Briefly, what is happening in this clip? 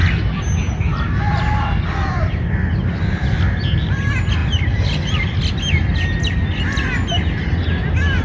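Many birds chirping and calling in quick short notes, over a steady low rumble.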